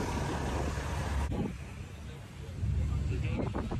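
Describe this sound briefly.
Low rumble of vehicle engines with indistinct voices in the background.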